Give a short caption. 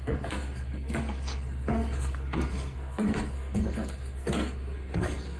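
Footsteps climbing old basement stairs.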